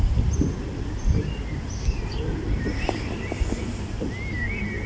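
A songbird singing a quick, wavering warble in the second half, with short high chirps at intervals, over a low steady rumble.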